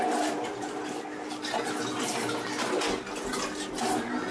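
A hand working flour, oil and warm water into pizza dough in a mixing bowl: soft wet squishing and rubbing, with a few light knocks against the bowl, the sharpest about three seconds in.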